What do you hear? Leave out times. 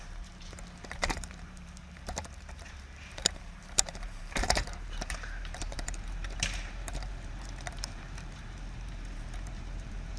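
Fully engulfed pickup truck fire popping and cracking sharply several times over a steady low rumble.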